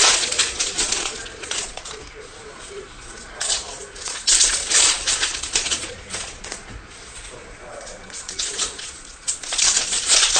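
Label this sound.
card pack wrapper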